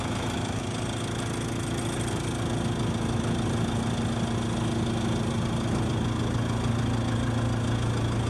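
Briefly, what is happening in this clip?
Aircraft towing tug's engine idling steadily.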